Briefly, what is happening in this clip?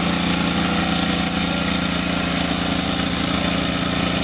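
Walk-behind snow blower's engine running steadily under load as it clears and throws fresh snow.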